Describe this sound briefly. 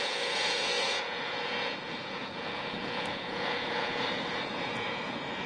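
CB radio static hissing steadily from the speaker on an open channel with no one transmitting.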